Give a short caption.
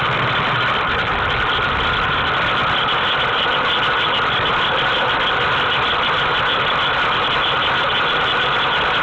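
Steady, loud rushing noise of a tricycle rolling along an asphalt street, with tyre noise and wind noise mixed together.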